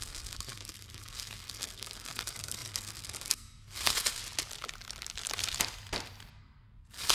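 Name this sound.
skin rubbing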